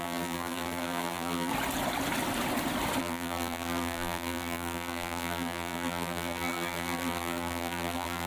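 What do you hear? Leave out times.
River water flowing and trickling steadily.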